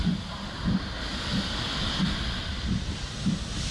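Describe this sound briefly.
LMS Black Five steam locomotive 45212 working away from a standstill with its train.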